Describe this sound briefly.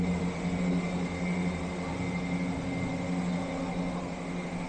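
Steady low mechanical hum made of several constant tones.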